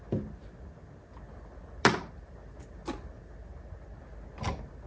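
Four light knocks of an espresso cup and a small glass being set down on hard surfaces, the sharpest about halfway through.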